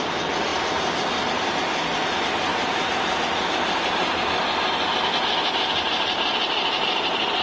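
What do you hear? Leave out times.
Model trains running on the layout's track: a steady whir of the electric motors and a rapid rattle of wheels on the rails.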